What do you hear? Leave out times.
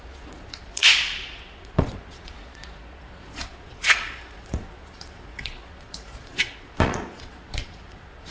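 A small electric desk fan running with a steady low hum, over a scattering of sharp clicks and snips from scissors and handling of hot pulled sugar on a silicone mat.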